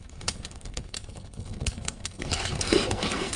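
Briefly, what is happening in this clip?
Wood fire crackling and popping under a cooking pot, with fast, irregular sharp cracks.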